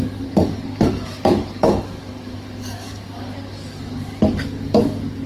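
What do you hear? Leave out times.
A stainless steel milk pitcher of steamed milk rapped on the counter in about a dozen sharp knocks in groups of two and three, which settles the foam and pops large bubbles before pouring. A steady hum from the espresso machine runs underneath.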